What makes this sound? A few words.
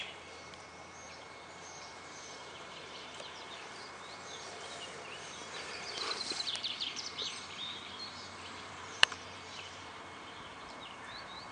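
songbirds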